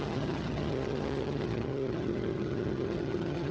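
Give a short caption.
Dirt-track modified race car's V8 engine, heard loud from inside the cockpit while racing. Its pitch dips and rises as the driver lifts and gets back on the throttle.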